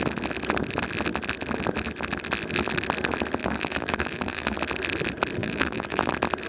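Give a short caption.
Steady rattling and road noise from a bicycle rolling over pavement, picked up by a bike-mounted camera: a dense, continuous clatter of small knocks from the bike and the camera mount.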